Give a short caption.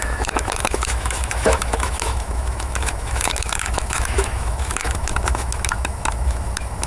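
Irregular clicks and crackles of a small camera and its mount shifting against a model seaplane's hull and the surfaces around it, over a steady low rumble.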